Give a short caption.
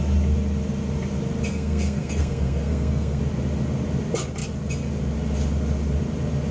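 Long-arm excavator's diesel engine running steadily, heard from inside the cab, with scattered metallic clanks and knocks from the arm and bucket as it works.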